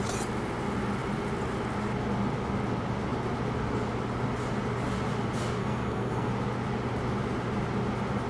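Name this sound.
dishes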